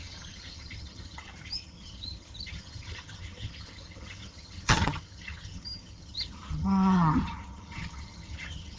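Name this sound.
livestock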